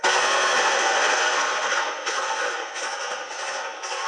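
A dense, rapid string of New Year's bangs, starting suddenly about a quarter second in, loudest for the first two seconds and then easing off.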